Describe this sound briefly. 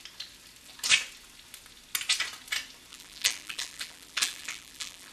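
An egg frying in a small rectangular egg pan.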